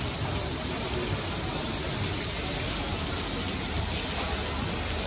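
Heavy tropical-storm rain pouring down onto the street, pavement and parked cars: a steady, dense hiss of falling water.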